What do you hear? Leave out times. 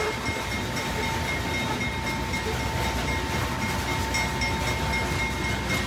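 Loaded coal hopper cars rolling past close by: a steady rumble of steel wheels on rail, with a thin steady squeal running through it.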